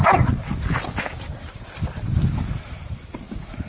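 A Labrador retriever barks once loudly about a third of a second in, then gives a second, fainter bark about a second in, over a low rumble.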